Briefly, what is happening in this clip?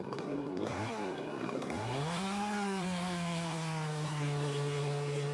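Home-built Stihl MS 660 clone, a big two-stroke chainsaw, running at full throttle through a timed test cut in a log. After two short bursts of sound.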